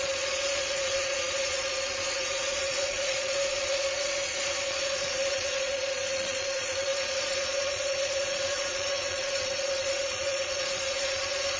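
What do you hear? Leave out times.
Hand-held rotary cutting machine for jewellery running steadily with a high, even whine, its cutter working on a gold pendant to cut a design into it.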